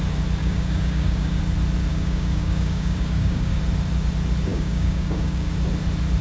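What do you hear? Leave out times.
Room tone.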